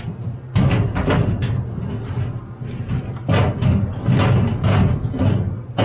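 A series of about seven sharp knocks and clunks at irregular intervals, each dying away quickly, like hard objects being handled and set down.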